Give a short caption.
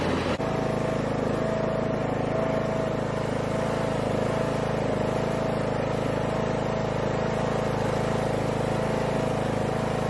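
John Deere D110 riding lawn mower running steadily as it mows, its engine drone steady throughout.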